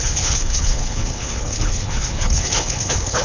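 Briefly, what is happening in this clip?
German shorthaired pointers, a puppy and adult dogs, panting and scuffling as they play rough on grass. Many short sharp noises throughout, over a steady low rumble.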